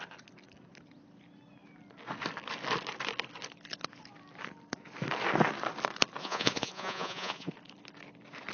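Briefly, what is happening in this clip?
Cats chewing dry kibble close to the microphone, crisp crunching in bursts of dense clicks with short pauses between mouthfuls, and pellets clicking against the PVC foam-board bowl.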